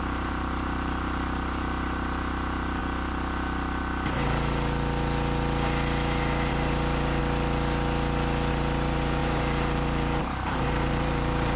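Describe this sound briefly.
Harbor Freight gas pressure washer's 160 cc engine running steadily.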